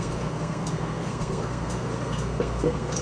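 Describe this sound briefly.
A person gulping a drink from a metal tumbler.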